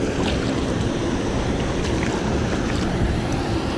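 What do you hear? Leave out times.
Steady rush of shallow water running over a concrete spillway, with a few light splashes from a hooked bass being pulled through the shallows.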